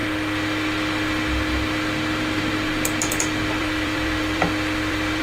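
Sharp clicks of computer input: one at the start, a quick run of four about three seconds in, and one more about four and a half seconds in, over a steady electrical hum.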